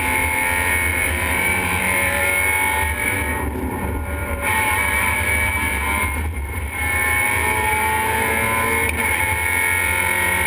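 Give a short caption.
Race car engine heard loudly from inside the stripped cabin at speed, the revs climbing again and again and dropping back between climbs, over a steady drone of road and wind noise.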